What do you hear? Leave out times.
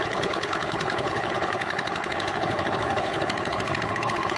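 Single-cylinder diesel engines of Kubota RT155 walking tractors (power tillers) running steadily under load while they plough flooded paddy mud.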